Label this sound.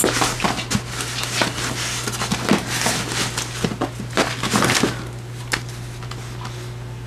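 plastic bag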